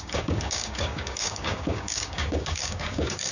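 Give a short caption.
Socket ratchet wrench clicking in steady repeated strokes as a bolt is driven into an unthreaded engine mounting hole, cutting its threads.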